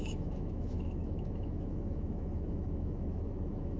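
Steady low rumble inside a parked car's cabin, with a short slurp through a drinking straw right at the start.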